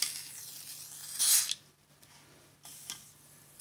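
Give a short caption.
Metal tongs and small brazed wire pieces clinking and scraping as they are put into a plastic bowl of dilute sulfuric-acid pickle: a handful of separate clinks and scrapes.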